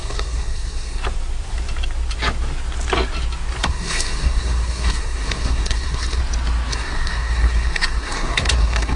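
Plastic clicks and knocks of wiring-harness connectors and a small interface module being handled and pushed into the dashboard opening behind a car radio, scattered through, with a quick cluster of clicks near the end, over a steady low rumble.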